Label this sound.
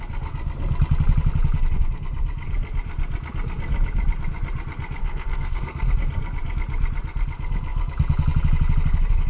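motorcycle engine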